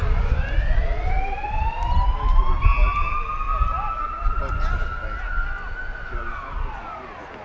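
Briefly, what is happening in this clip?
Emergency vehicle siren wailing in the distance.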